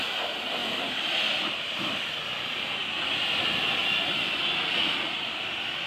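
170-bar high-pressure washer spraying, its water jet giving a loud, steady hiss.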